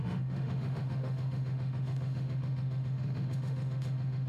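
Fast, continuous drum roll on large red barrel drums, heard as a loud, steady low rumble with a rapid flutter.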